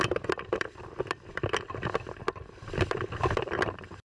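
River water sloshing and splashing against a waterproof action camera held at the surface, with frequent knocks on the housing. The sound cuts off suddenly near the end.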